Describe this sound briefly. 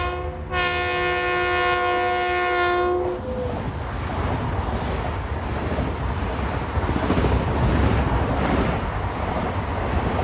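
Long Island Rail Road electric commuter train sounding its horn in a long blast, a short one and another long one as it approaches.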